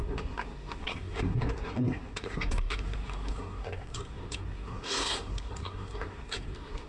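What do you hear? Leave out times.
Close-miked chewing and biting of fried fish eaten by hand: many short crunches and wet mouth clicks.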